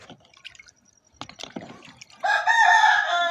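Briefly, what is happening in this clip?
A grey abrasive block scrubbed over a wet red sharpening stone to roughen its surface.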